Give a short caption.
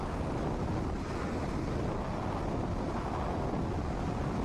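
A motorcycle riding at speed: steady engine noise mixed with wind rushing over the microphone, unbroken throughout.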